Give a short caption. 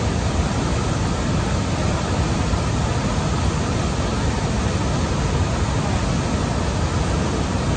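Large waterfall plunging into a churning pool: a loud, steady, deep rush of falling water.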